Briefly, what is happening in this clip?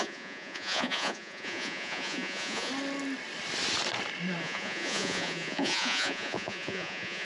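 Camp knife chopping vegetables and herbs on a wooden cutting board.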